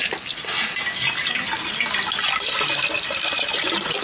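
Soaked tamarind pulp squeezed by hand in a steel strainer, with wet squelching and tamarind water splashing and trickling into a steel pot below.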